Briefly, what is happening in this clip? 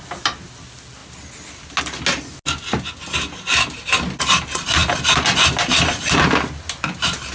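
A long flat file scraping back and forth across a hickory axe handle held in a vise, in quick, steady strokes.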